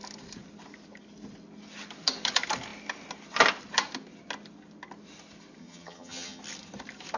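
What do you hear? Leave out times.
Clicking and clinking of hand tools on metal in short, irregular spells as the A/C compressor's 12 mm mounting bolts are loosened.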